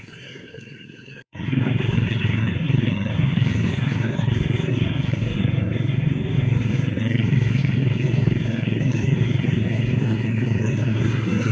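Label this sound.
engine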